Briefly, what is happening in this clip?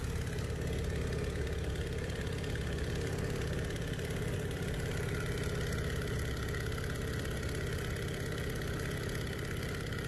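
A Boeing Stearman biplane's radial engine and propeller running steadily in flight, heard from the open cockpit with wind buffeting the microphone.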